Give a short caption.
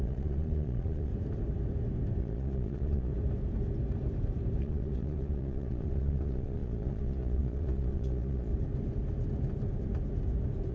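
Steady rumble of an Airbus A330-300's engines and airframe heard inside the passenger cabin, with a constant hum over the low noise.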